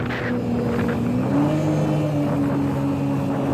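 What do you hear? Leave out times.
Jet ski engine running at speed.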